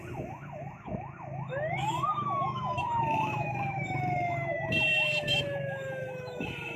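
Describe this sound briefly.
Siren sounding in busy street traffic: a fast up-and-down warble.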